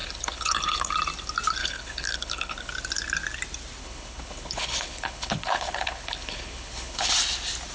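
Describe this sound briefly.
Paint thinner being poured from a plastic cup into a glass jar, a faint trickle with a thin tone that slowly rises in pitch.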